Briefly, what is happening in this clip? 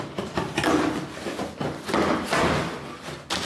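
Cardboard box flaps being pulled open and crumpled packing paper rustling and crinkling as it is lifted out, in several separate bursts.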